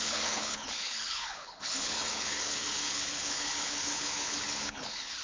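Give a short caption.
Ingco 1400W electric pressure washer running with the hiss of its water jet on a car body.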